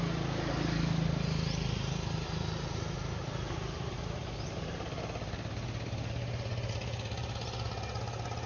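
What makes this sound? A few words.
vehicle engine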